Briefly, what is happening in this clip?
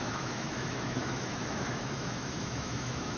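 Automatic water-bottling line running: a loud, steady hiss over a low machine hum, with scattered light clicks from the machinery and the large plastic jugs.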